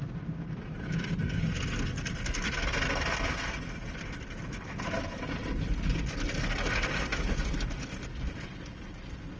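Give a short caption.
Automatic car-wash brushes and water spray heard from inside the car.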